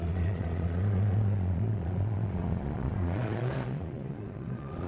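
Monster truck engine revving hard, rising in pitch about two and a half seconds in as the truck accelerates and rears up on its back wheels.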